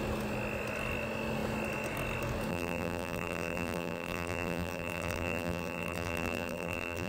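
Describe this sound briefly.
Soft scraping of a wooden spoon stirring dry flour in a bowl.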